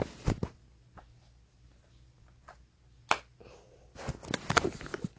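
Handling noise: a few sharp clicks and taps, then a spell of rustling and knocking about three and a half seconds in, as a phone is moved about close to the microphone.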